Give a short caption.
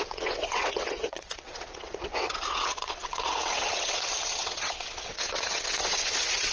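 Close-miked bites into crispy crumb-coated cheese corn dogs.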